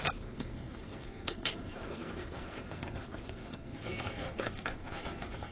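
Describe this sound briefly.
Cardboard earphone box and clear plastic packaging being opened by hand.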